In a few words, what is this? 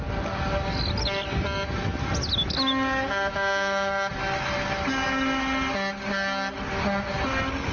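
horn sound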